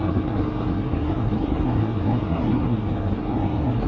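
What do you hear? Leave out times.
Steady road and engine noise inside a car's cabin while cruising on a wet, snowy highway. The drone holds even throughout.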